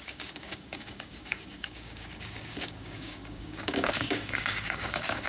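Paper rustling and crinkling as a sheet is folded and handled by hand. It is faint at first and grows louder from about three and a half seconds in, with a run of crisp crackles.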